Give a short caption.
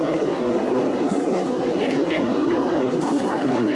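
Steady, loud wind rumble on the camera microphone, with faint distant shouts from the field.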